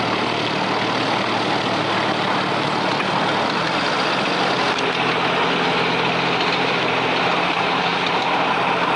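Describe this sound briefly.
Ride-on miniature GP40-outline locomotive on 7¼ inch gauge track running steadily. Its engine hums low under a constant rushing noise of the train moving along the rails, heard from the carriage right behind it.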